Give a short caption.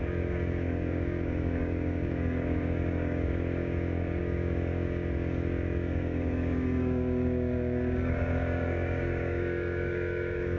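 Outboard motor of an Argo Cat 15 speed boat running hard at high cruising speed, a steady engine note that dips and picks up again in pitch a couple of times.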